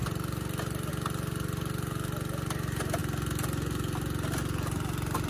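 Small gasoline engine of a portable hydraulic power unit running steadily at a constant speed, driving the hydraulic rescue tools, with a few faint clicks over it.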